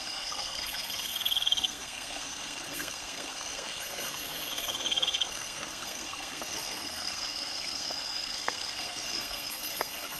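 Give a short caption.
Night insects chirping.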